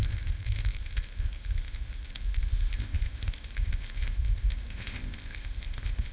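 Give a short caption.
Skis sliding and scraping over chopped-up packed snow, a steady crackling hiss with many small ticks, under gusty wind rumble on the microphone from the skier's speed.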